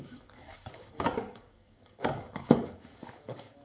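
Handling noise from a dial torque wrench and its paper instruction slip being moved about over a cardboard box: a few short knocks and rustles, the sharpest about two and a half seconds in.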